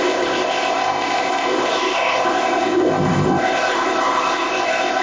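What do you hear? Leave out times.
A KCS freight locomotive's multi-chime air horn sounding a chord in a series of long blasts with brief breaks between them, over the steady rumble and clatter of the train.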